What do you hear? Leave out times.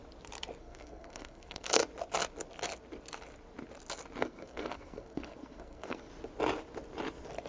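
A person chewing bites of a toasted-bread sandwich close to the microphone.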